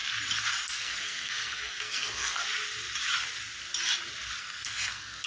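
Chicken pieces sizzling in oil and spice paste in a metal kadai, a steady hiss, while a metal spatula stirs them and scrapes against the pan in frequent short strokes. The meat has released its water and oil into the masala.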